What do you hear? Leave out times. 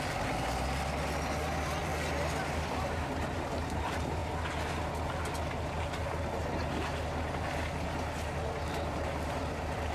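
Heavy 6x6 MAN trial truck's diesel engine working hard under load, its pitch rising and falling as it revs.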